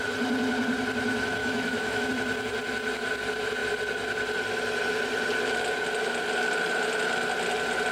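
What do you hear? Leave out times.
PM-727M milling machine's spindle running at a steady speed with a constant high whine, while the quill is fed down by the fine-feed handwheel to bore a bolt-head pocket.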